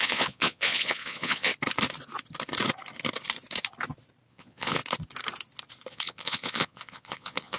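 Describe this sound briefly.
Thin plastic packing bags crinkling and rustling in the hands as fused-bead keychains are slipped in and the bags are handled. The crackles come in irregular bursts with short pauses between them.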